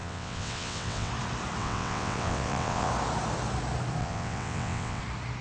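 A road vehicle passing: its noise swells to a peak about three seconds in and then fades, over a steady low engine hum.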